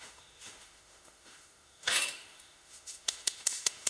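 Footsteps crunching on dry leaves and ground, faint at first, with a louder rustle about two seconds in and quicker, sharper steps in the last second as the walker comes close.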